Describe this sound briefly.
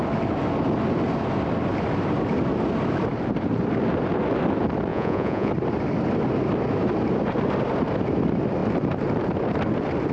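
Wind buffeting the microphone over a steadily running engine while riding in an open UTV off-road.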